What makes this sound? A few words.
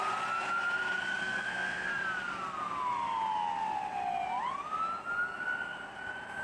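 ambulance siren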